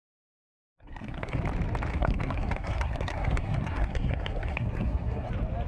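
People's voices over a loud, rumbling background, cutting in abruptly about a second in, with many sharp clicks through it.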